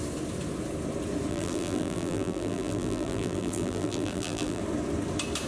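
Steady low rumbling noise of a working gas-stove kitchen, with a few light clicks of a spatula against a metal pan near the end.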